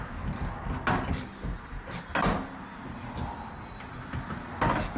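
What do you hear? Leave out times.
Irregular clicks and knocks of hand tools and metal parts as a pop-up headlight motor is unbolted from its headlight assembly, ending in a quick run of clicks.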